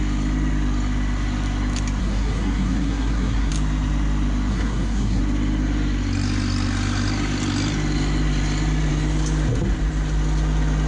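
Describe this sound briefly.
Kubota B2601 compact tractor's three-cylinder diesel engine running steadily as the tractor drives about with its grapple, with a few light knocks.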